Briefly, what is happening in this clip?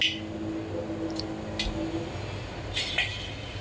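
Balls of soft yeast dough (luqaimat) dropped one by one into hot oil in a wok, the oil sizzling and bubbling around them.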